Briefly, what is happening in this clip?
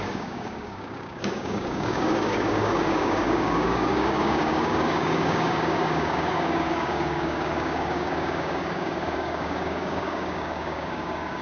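Diesel tractor engine running under load while driving a rotary tiller through wet paddy mud, its pitch slowly rising and falling. The sound breaks off and jumps suddenly a few times.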